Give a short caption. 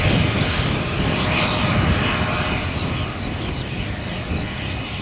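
Learjet's twin turbofan engines whining at taxi power over a low rumble.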